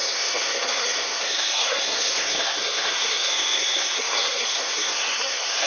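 A small electric motor running steadily: a whine over a rushing hiss of air, its pitch wavering slightly.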